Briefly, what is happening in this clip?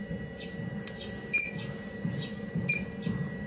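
Handheld IPL hair-removal device firing flash after flash.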